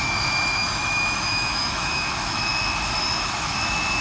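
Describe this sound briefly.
Walter M701C-500 turbojet engine running on a ground stand: a steady jet roar under a high whine that climbs slowly in pitch as the engine gradually speeds up.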